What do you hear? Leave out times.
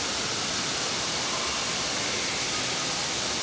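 Steady hiss of water falling in an indoor water curtain.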